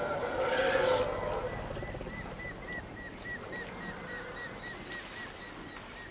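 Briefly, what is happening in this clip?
African elephants calling.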